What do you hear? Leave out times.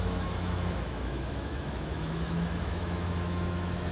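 Vehicle engine noise.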